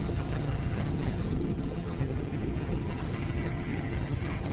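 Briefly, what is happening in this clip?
Vintage type UV tram running on street track.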